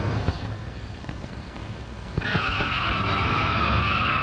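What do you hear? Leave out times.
A car's engine running.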